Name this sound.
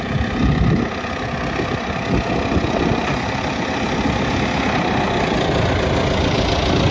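tractor engine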